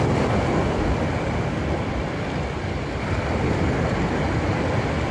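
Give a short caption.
Small waves breaking and washing up a sandy beach.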